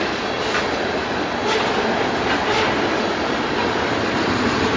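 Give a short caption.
Diesel freight locomotive's air horn sounding for a grade crossing.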